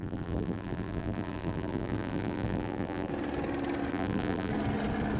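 Police helicopter circling overhead: a steady drone of rotor blades and engine.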